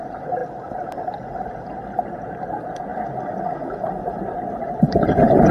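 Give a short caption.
A scuba diver breathing through a regulator underwater.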